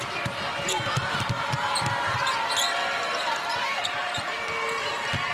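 A basketball being dribbled on a hardwood court, about three bounces a second at its steadiest, with sneakers squeaking against the floor and the arena's crowd noise underneath.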